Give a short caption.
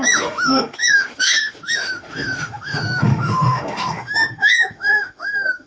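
A litter of young American Pit Bull Terrier puppies whining and crying, short high rising-and-falling whimpers one after another.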